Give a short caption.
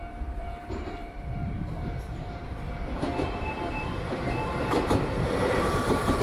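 Electric train running close by, getting louder.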